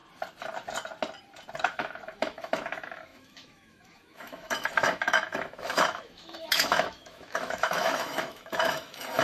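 Metal muffin tin clattering and scraping on a wooden floor in bursts as a dog noses tennis balls out of its cups to get at the kibble beneath, the tray shifting as he pushes, with a short lull about three seconds in.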